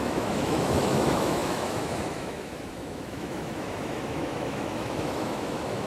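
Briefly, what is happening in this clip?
Ocean surf on a beach.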